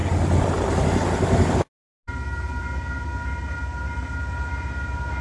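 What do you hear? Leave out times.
Electric commuter train, a Matangi multiple unit, running through a level crossing with a steady rumble, while the crossing's warning bells ring without pause.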